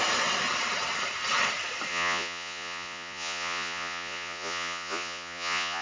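Cow's milk poured into a hot wok of ghee-roasted semolina, hitting the pan with a sudden loud hiss and sizzle of steam. The hiss is loudest at first and slowly dies down over the next few seconds.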